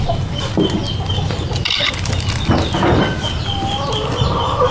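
Chickens clucking in the background, with a steady high chirping and a sharp double click about two seconds in.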